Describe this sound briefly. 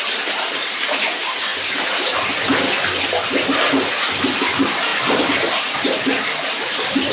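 Water trickling and splashing.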